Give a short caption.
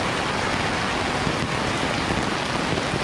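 Heavy rain pouring down in a steady, unbroken downpour.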